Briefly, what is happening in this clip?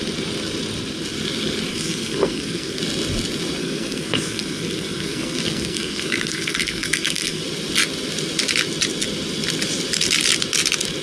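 Vegetables frying in a cast iron skillet on a gas camping stove: a steady sizzle while they are stirred.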